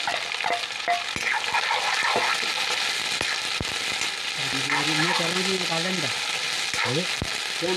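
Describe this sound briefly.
Sliced onions and green chillies dropped into hot oil in a steel karahi start sizzling at once, and go on frying steadily. A steel spoon stirring them clicks and scrapes against the pan again and again.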